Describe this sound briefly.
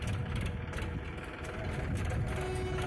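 Heavy diesel engine running with a steady low rumble, with scattered short clicks over it.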